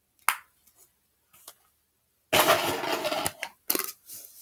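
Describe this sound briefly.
Small clear plastic containers and lids being handled and set down: scattered clicks and light knocks.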